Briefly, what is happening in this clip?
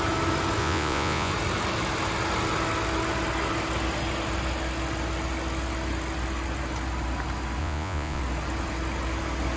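The BMW 750i's 4.4-litre twin-turbo V8 running with the hood open: a steady mechanical hum with a held tone.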